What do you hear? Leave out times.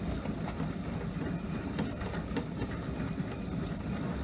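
A 7¼-inch gauge miniature steam locomotive running along the line: a steady hiss of steam over a dense low running noise, with occasional clicks from the wheels on the rail.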